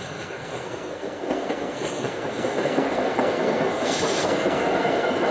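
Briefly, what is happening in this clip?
MBTA Commuter Rail push-pull train of Rotem bilevel coaches and an EMD GP40MC diesel locomotive passing through without stopping.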